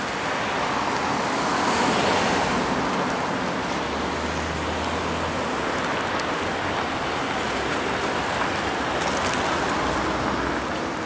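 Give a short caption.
Steady urban traffic noise from passing cars, swelling a couple of times as vehicles go by.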